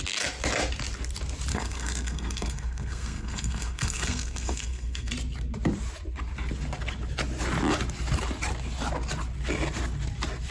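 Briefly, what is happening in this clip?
Packing tape being ripped off a cardboard box.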